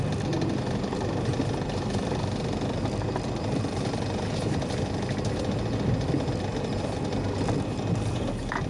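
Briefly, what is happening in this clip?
Car driving through city traffic: steady engine and road noise.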